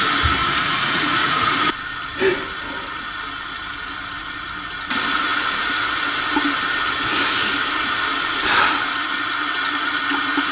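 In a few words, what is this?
hiss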